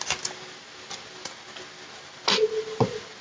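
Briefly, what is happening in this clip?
Tarot cards being handled: a string of irregular light clicks and taps.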